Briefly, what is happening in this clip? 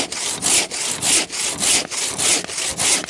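Hand saws cutting through a small log in steady back-and-forth strokes.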